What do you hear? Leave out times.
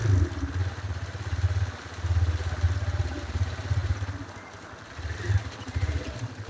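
Motorcycle engine running while riding, its sound rising and falling unevenly.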